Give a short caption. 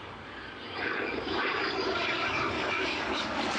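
Jet engines of a Boeing 787-8 on approach to land.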